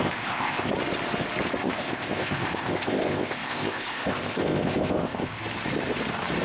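Strong wind buffeting the microphone in irregular gusts.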